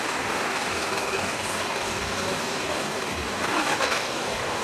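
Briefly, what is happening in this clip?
City street traffic: motor vehicles running and passing.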